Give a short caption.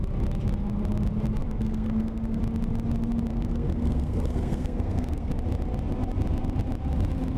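Moving tram heard from inside the car: a heavy low rumble of wheels on the rails, with the traction motors' whine climbing slowly in pitch as it gathers speed.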